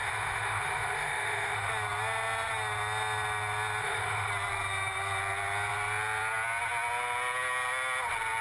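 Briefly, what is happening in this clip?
Engine of a vehicle lapping a race track, its pitch climbing under throttle and falling away on braking, with quick dips at gear changes several times.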